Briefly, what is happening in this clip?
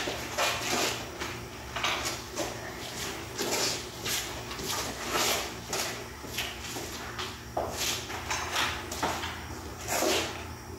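Footsteps on a concrete floor and a towel being handled at a push mower's metal handle: scattered light taps and knocks, a longer rustle late on, and a sharp knock just after it.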